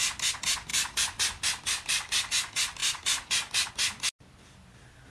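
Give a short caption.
Pump-spray bottle of facial collagen mist sprayed over and over in quick succession.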